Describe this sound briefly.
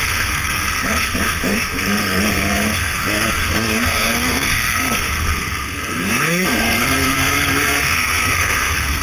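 KTM 150 SX two-stroke motocross engine revving hard and dropping back over and over as the bike accelerates, shifts and rolls off through the track's turns, with steady wind rush over the camera.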